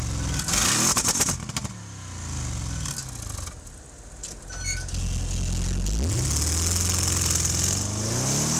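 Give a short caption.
ABT Power S tuned Audi RS6 Avant's twin-turbo V8 revving hard several times, pitch climbing and falling with each rev, with sharp pops and crackles from the exhaust between revs.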